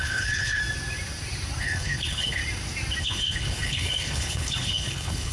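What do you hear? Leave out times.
Outdoor ambience.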